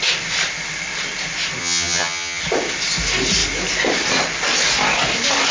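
Scattered knocks and shuffling from people moving about in a cramped space, over a steady hiss, with faint murmured voices. A low bump comes about three seconds in.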